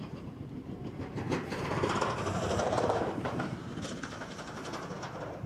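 Chairlift haul rope and chair grips clattering over the sheaves of a lift tower, a rumbling rattle that swells to a peak in the middle and then eases off.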